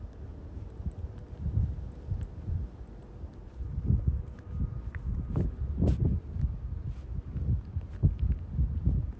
A stroll through an industrial estate
A walk on a windy day through an industrial estate
Road, beeps, estate, industrial, general-noise, Cars